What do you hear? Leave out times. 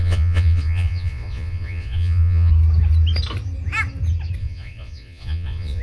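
Chickens clucking now and then in the background over a low rumble on the microphone that swells and fades.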